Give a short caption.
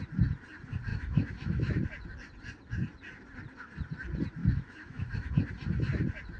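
A large flock of domestic ducks quacking, with many calls overlapping without a break.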